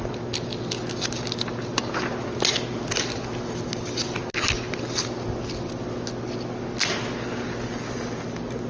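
A few sharp clicks and small ticks from a hand-held lighter being struck to light altar candles, three of them standing out, over a low steady room hum.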